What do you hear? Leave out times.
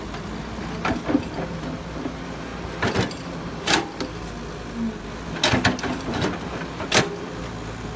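Caterpillar tracked excavator's diesel engine running steadily as the toothed bucket digs into soil and roots.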